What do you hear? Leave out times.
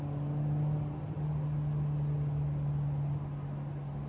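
Honda Civic FB7's LPG-converted four-cylinder engine and aftermarket Abarth exhaust droning steadily inside the cabin while cruising at about 90 km/h, over road noise.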